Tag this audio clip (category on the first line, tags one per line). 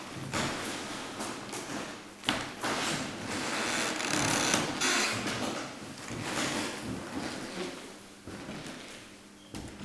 Soundscapes > Indoors
floor
old
squeaky
staircase
wood